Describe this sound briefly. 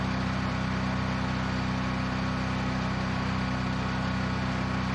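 Small engine running at a steady speed, an even hum that does not change.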